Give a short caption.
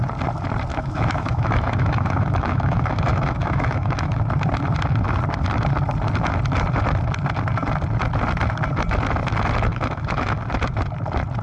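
Wind buffeting the microphone of a camera on a bicycle riding a rough dirt single-track trail, with a steady low rumble and constant small rattles and clicks from the bike jolting over the ground.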